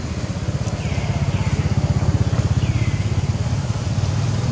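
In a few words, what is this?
motorcycle engine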